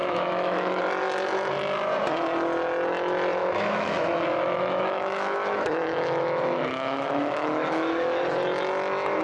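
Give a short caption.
A pack of touring race cars running past one after another, their engines rising in pitch through each gear and dropping back at every upshift, several engines overlapping at once.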